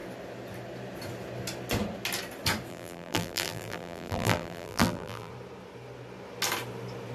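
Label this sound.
object handling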